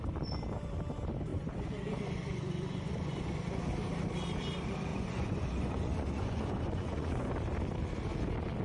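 Motorcycle riding along the road, its engine and road noise running steadily.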